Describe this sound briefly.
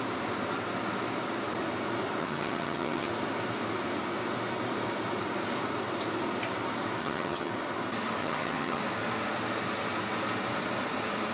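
Hot oil sizzling steadily as dough sticks deep-fry in a wok, with a steady hum underneath and a few light clicks of tongs against the wok and rack.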